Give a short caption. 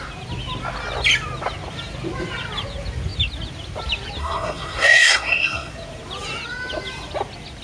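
Domestic chickens feeding: hens clucking in short arched calls while chicks give many thin, high peeps.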